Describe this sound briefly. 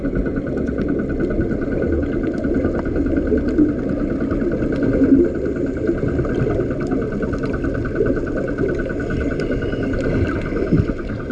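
Underwater recording: a muffled low rumble of water against the camera housing with a steady hum of a boat engine carried through the water.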